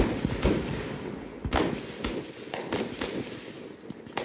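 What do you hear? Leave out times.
Fireworks display.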